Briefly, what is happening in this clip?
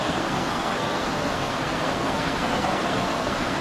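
Steady rush of a mountain river tumbling over waterfalls and cascades.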